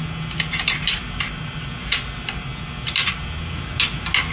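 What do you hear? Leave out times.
Short metal clicks and ticks of a tool working the rear clamp screw of a bicycle seat post as it is tightened down, a dozen or so at irregular intervals.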